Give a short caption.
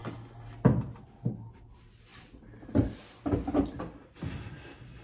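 Handling noises on a glass-topped desk: a run of knocks and clicks with rustling as a desk lamp is swung up and repositioned.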